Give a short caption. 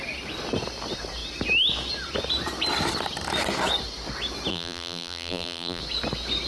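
Early-morning chorus of small birds chirping and calling over a steady high hiss.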